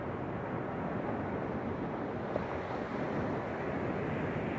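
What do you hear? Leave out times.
Small ocean waves breaking and washing up on a sandy beach: a steady surf wash that swells and eases gently.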